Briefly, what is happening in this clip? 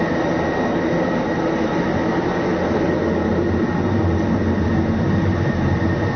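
Fighter jet engines running as the aircraft taxi. First an F-16's engine with a steady high whine.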